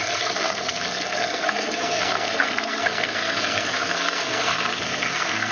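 Whole bass frying in hot oil in a pan on a propane camp stove: a steady sizzle with dense crackling and snapping as the moisture in the fish cooks out.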